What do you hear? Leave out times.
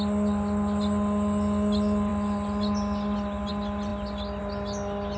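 A woman's voice chanting a long om held on one steady note, with small birds chirping faintly now and then.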